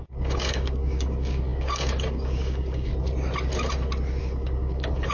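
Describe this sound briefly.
Semi truck's diesel engine idling steadily while steel load chains and binders clink and clank in a few sharp, irregular bursts as loose tie-down chains on a hauled excavator are dealt with.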